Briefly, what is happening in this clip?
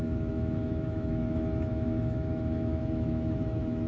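Cabin noise of a Boeing 737-800 climbing after takeoff: a steady deep rumble of airflow and its CFM56-7B turbofan engines, with a steady hum of several engine tones over it.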